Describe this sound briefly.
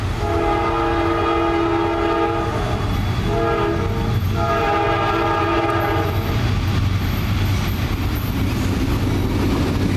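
Norfolk Southern freight diesel locomotive's multi-tone air horn sounding the grade-crossing signal, long blasts broken by two short ones, over the steady low rumble of the engine.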